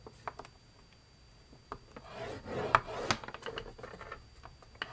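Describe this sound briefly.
A scoring stylus drawn down the grooves of a scoreboard through cardstock.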